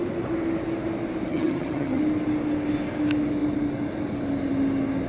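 A low, steady mechanical drone, slowly falling in pitch throughout, over a background rumble, with a single sharp click about halfway through.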